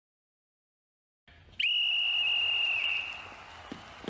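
Silence, then about two seconds in a single loud, steady, high-pitched whistle blast held about a second before fading away.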